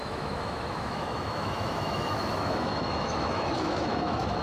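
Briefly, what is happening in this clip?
Low-floor electric tram passing on street track: the rumble of its wheels on the rails rises and fades, with a high steady whine from its running gear.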